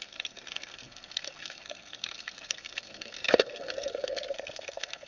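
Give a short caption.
Underwater sound picked up by a camera in its housing: a steady crackling hiss of the sea.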